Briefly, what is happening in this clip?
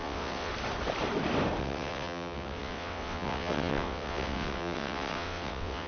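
Small sea waves washing over a rocky shore.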